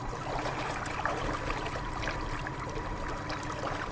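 Propeller of a 48-volt Newman-type electric outboard motor churning water steadily at moderate speed, with a thin steady whine underneath.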